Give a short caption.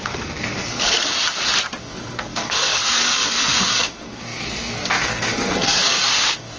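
Electric screwdriver backing out the two screws that hold the rear assembly of a laser printer.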